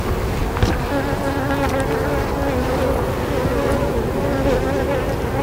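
Honey bees buzzing faintly and steadily on an open hive frame, with one light knock about half a second in.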